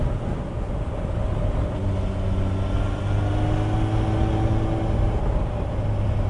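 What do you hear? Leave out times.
Motorcycle engine running at road speed under a steady rush of wind and road noise, its note rising and falling a few times.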